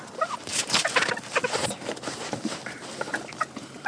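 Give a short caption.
Chickens clucking quietly.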